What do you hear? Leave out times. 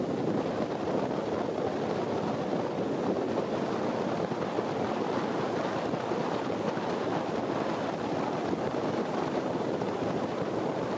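Long-tail boat under way: the steady running of its engine and the rush of water, mixed with wind buffeting the microphone.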